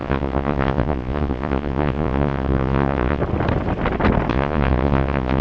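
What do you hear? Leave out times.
Adventure motorcycle riding on a loose gravel road: wind noise on the microphone over a steady rumble of tyres, with a constant crackle of small ticks from the gravel.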